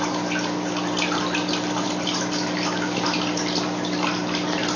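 Aquarium water circulation: water trickling and dripping in many small irregular ticks over a steady low pump hum.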